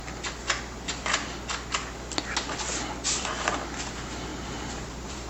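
Felt-tip pen scratching on notebook paper in short, faint strokes as numbers are written.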